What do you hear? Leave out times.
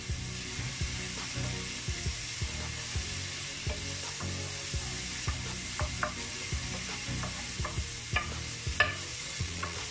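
Wooden spoon stirring and scraping diced carrots and peas in a hot frying pan, with irregular knocks of the spoon against the pan over a steady sizzle of frying.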